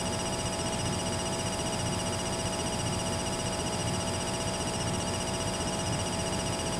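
Steady hiss with a constant electrical buzz and high whine, unchanging throughout.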